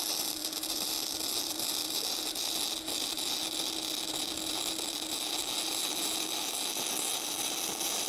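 Gasless flux-core MIG welding arc from a YesWelder DP200 feeding .035 in (0.9 mm) flux-core wire, crackling and sizzling steadily and unbroken as a fillet weld is run along a steel T-joint on the machine's synergic flux-core settings.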